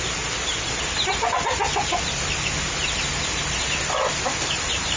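Chickens clucking: a quick run of about eight clucks just over a second in, then a single call and a short cluck about four seconds in, over faint, high, repeated peeping of chicks.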